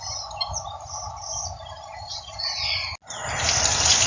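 Birds chirping, faint, for the first three seconds. After a sudden break about three seconds in, a steady hiss of water being poured from a plastic jug onto the soil around a freshly planted aloe vera.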